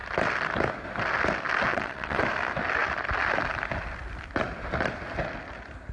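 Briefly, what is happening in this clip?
Fireworks going off: a dense run of sharp bangs and crackling.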